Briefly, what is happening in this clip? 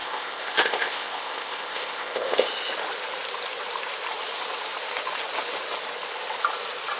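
Fried rice sizzling in a frying pan as it is stirred with a wooden spatula.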